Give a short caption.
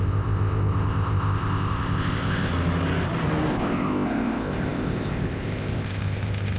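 John Deere 6630 tractor engine running steadily as the tractor drives and works across a paddock spreading urea, with a broad hiss over the engine hum.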